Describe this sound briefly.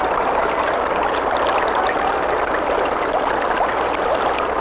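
Creek water rushing steadily, with many small splashes and gurgles throughout.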